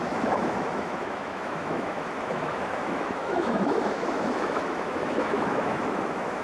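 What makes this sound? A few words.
sea waves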